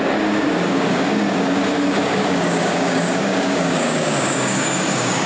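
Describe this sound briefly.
Light-limited super stock pulling tractor engine at full power dragging a weight sled.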